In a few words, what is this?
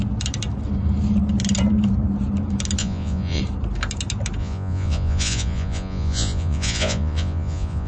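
ratchet wrench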